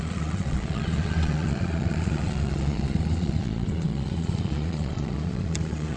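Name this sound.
traffic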